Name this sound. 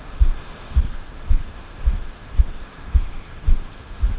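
footsteps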